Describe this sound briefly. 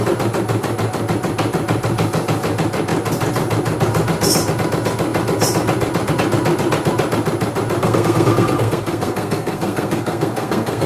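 CNY E900 computerized embroidery machine stitching a design: a steady, rapid needle-and-mechanism clatter as the hoop is driven about. A few short, sharp high-pitched noises sound over it.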